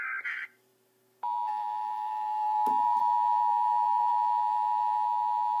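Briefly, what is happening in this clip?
Sage EAS ENDEC sending an Emergency Alert System activation.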